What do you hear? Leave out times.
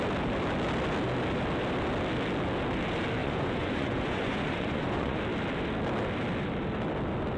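Loud steady rush of wind over the onboard camera's microphone, mixed with the model airplane's motor and propeller running in flight.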